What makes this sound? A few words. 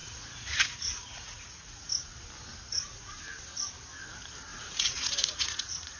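ambience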